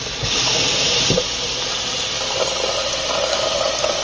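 Kitchen faucet running water into a blender jar, filling it. A harsher hiss for about the first second settles into a steady filling sound.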